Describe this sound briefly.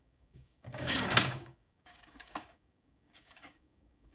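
The cassette mechanism of an Akai VS-G205EDG VCR ejecting a VHS tape, heard from the open deck. A click.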